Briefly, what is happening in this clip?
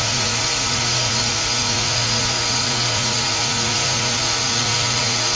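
2010 ICP Tempstar heat pump outdoor unit running through a defrost cycle, a steady machine hum with an even hiss over it and no change or switch-over.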